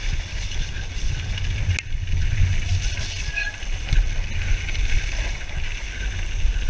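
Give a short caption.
Mountain bike riding fast down a dirt forest trail.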